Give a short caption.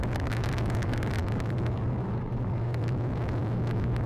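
Mountain bike descending a rough singletrail downhill: a loud, constant rushing rumble with a dense, irregular rattle of clicks and knocks from the bike over the rocky trail.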